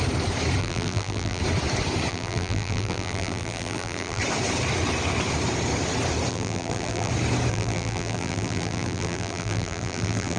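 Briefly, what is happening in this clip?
Steady low machinery drone with an even hiss over it, unbroken throughout.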